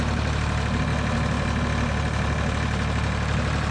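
Ford 2810 tractor's three-cylinder engine running steadily under load while it pushes a front-mounted snowplow through snow.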